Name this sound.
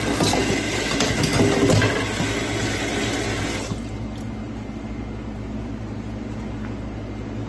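water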